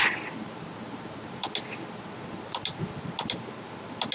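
Computer mouse button clicking: four quick press-and-release double clicks, spaced about a second apart, as the ends of line segments are placed in a CAD sketch.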